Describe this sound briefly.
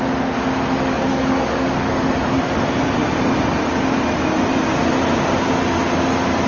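Steady machinery hum: an unbroken rushing noise with a few low droning tones that hold steady.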